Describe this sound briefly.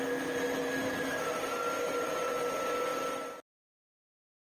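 Ferry machinery running: a steady loud rumble and hiss.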